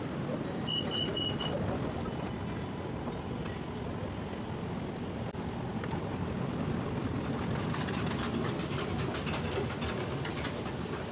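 Steady rumbling din of a metro station with a running escalator and passenger crowd. Four short high beeps come just over half a second in, and light clicks and taps follow in the second half.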